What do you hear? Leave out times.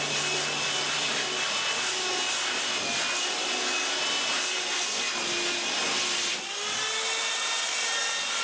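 Electric sander with a dust-extraction hose grinding old epoxy laminate off a wooden boat hull. It runs as a steady gritty rasp, with a motor whine that sags and rises as the pressure on the hull changes.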